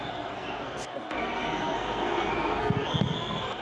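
Football stadium crowd noise: a steady din of many voices, with a few thin whistles rising and falling above it.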